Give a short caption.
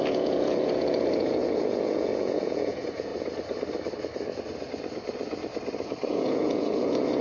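Vaterra Ascender RC rock crawler's electric motor and geared drivetrain whining under load as it crawls up rock.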